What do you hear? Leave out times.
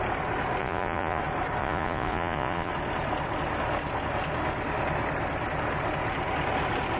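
Freshly rebuilt Caterpillar 3408 V8 diesel engine running steadily on its first run after the rebuild, a dense, even diesel clatter.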